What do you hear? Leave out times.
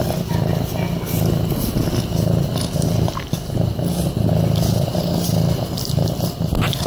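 Orange tabby kitten purring steadily while being petted, close to the microphone, in a low even pulse.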